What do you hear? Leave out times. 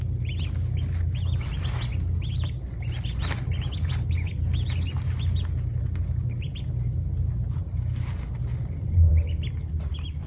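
Day-old ducklings peeping: many short, high, arching peeps overlapping throughout, over a steady low hum.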